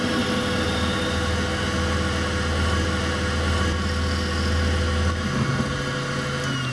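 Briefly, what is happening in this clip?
Drilling machine boring tone holes in a wooden clarinet body: the motor runs steadily.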